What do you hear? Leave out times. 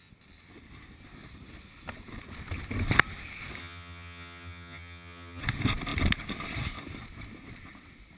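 Plastic kayak hull sliding and scraping over snow.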